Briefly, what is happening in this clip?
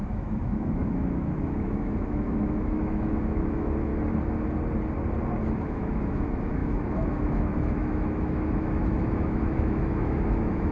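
Inside the cabin of a BMW 740d at high Autobahn speed: steady wind and road noise with the drone of its twin-turbo straight-six diesel.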